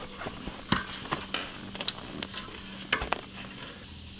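Rubber fat bike tire being worked onto its rim by hand: light rubbing and scattered small clicks as the bead is pushed over the rim edge.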